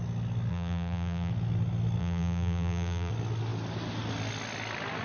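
Diesel semi-trailer truck engine running with a steady low hum as the truck drives past close by, its tyre and road noise swelling about four to five seconds in.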